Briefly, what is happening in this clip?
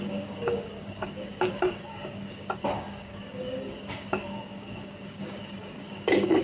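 Water poured from a plastic bottle into a drinking glass, faint splashing with a few light clicks of the plastic bottle.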